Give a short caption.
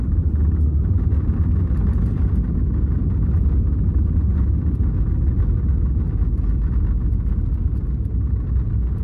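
Airbus A320 on its landing rollout, heard inside the cabin: a steady, loud rumble of engines and wheels on the runway.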